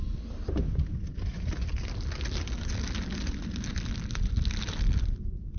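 Tackle being rummaged in a boat's storage locker: a plastic zip-top bag of soft-plastic worms crinkling and rustling as it is handled, with a sharp knock just after the start. A steady low rumble runs underneath.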